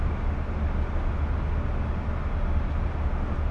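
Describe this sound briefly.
Running sound of a JR Central 373 series electric train's motor car (KuMoHa 373) cruising between stations, heard from inside the car. A steady rumble of wheels and running gear on the rails, heavy in the low end, with no clear change in speed.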